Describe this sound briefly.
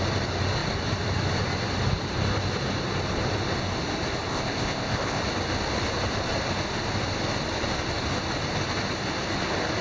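PECO PE 145 high-pressure rinse arch spraying water jets onto a vehicle in an automatic car wash bay: a loud, steady hiss of spray.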